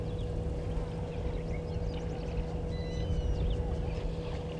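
Many small birds chirping and whistling in the bush, with one held whistled note about two and a half seconds in, over a steady low hum and a low rumble.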